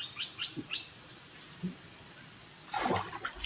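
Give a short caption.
Steady high-pitched drone of insects.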